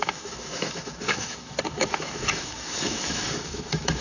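Flat metal tool prying at the metal cigar lighter socket of a DeLorean DMC-12 console, working it loose from its plastic sleeve: scattered sharp metal-on-metal clicks, with a rougher scraping stretch about two and a half seconds in.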